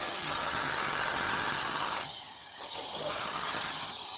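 Electric demolition hammer with a chisel bit hammering tiles and plaster off a bathroom wall, in two runs with a short break about two seconds in, stopping near the end.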